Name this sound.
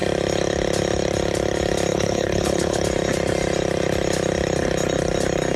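vehicle engine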